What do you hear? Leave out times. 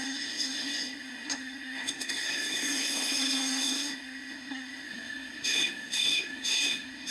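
A skew chisel cutting a spinning wooden spindle on a wood lathe, a rasping hiss over the lathe's steady hum. The chisel shapes a bead in several long passes.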